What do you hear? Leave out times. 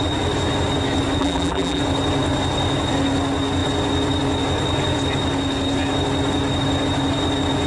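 Diesel engine of a stationary green heritage diesel-electric multiple unit idling, a steady low throb with a steady high-pitched whine over it.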